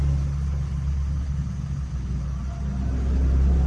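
RC crane truck running with a steady low engine-like rumble while its winch lowers a toy tugboat on the hook. The rumble swells slightly about three seconds in.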